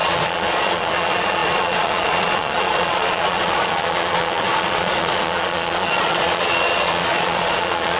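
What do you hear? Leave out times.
Table saw running steadily with its blade raised low, as a plywood sled is pushed through for repeated shallow passes that widen a groove.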